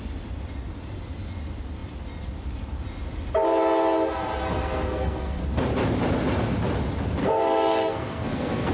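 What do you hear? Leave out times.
Diesel locomotive's multi-tone air horn leading the Tropicana Juice Train, sounding four blasts in a long, long, short, long pattern. Under the horn runs the steady rumble of the moving freight train.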